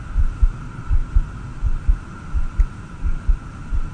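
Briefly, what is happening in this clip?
Wind buffeting an action camera's microphone: an uneven low rumble with frequent thumps. Behind it runs a steady high-pitched hum.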